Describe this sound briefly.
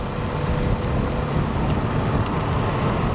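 Motorcycle riding along at a steady pace: engine running under heavy wind rush on a helmet camera.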